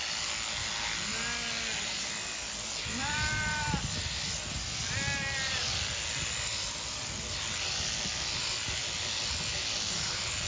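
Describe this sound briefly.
Sheep bleating repeatedly, about eight short calls, over the steady high-pitched buzz of a sheep-shearing handpiece cutting through fleece.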